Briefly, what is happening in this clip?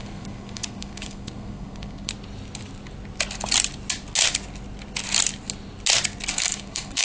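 Olympus OM-1 35 mm film SLR and its Zuiko lens being worked by hand: a series of sharp mechanical clicks, singly and in quick runs, with a few short ratcheting rasps.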